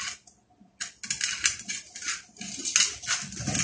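Kittens licking and pawing at a small steel bowl on a stone floor: an irregular run of short scrapes and clicks, with a brief pause about half a second in.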